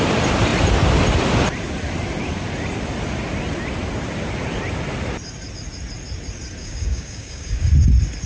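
Outdoor ambience: wind rushing over the microphone, then after a cut faint, steady insect chirring with a gust of wind about two-thirds of the way through.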